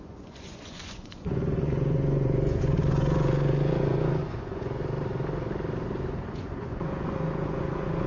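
A motorcycle engine comes in suddenly about one and a half seconds in, loudest for a couple of seconds as the bike pulls away, then eases a little and keeps running steadily. Before it there is only faint forest ambience with light rustling.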